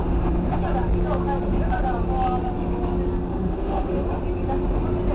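JR West 103 series electric train running along the line, heard from the cab: a steady motor hum holding two even tones over a constant low rumble of the running gear.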